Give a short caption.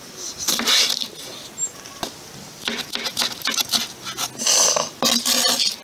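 Kitchen knife slicing tomatoes on a wooden cutting board: quick runs of sharp taps as the blade meets the board, broken by a few longer scraping strokes.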